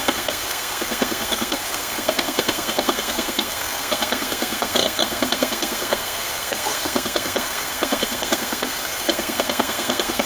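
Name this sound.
cats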